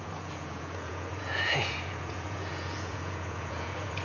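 Steady low background rumble with one brief, sharper sound about one and a half seconds in.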